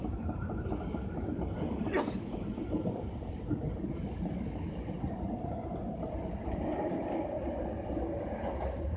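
Osaka Metro 22 series subway train running, heard from inside the car: a steady rumble with a few sharp clicks from the wheels and rails. A steady whine comes in about halfway through.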